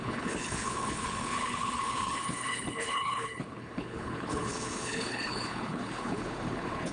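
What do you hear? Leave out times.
Class 170 Turbostar diesel multiple unit rolling past at low speed.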